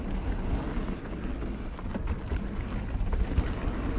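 Calibre Triple B mountain bike riding fast down a loose gravel trail: tyres rolling and crunching over stone with the bike rattling, under a steady rush of wind on the helmet-mounted camera's microphone.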